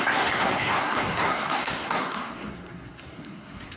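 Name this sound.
applause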